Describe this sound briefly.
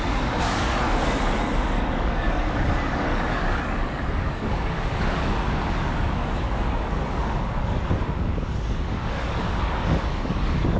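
Road traffic heard while riding, over a steady low rumble of wind on the microphone.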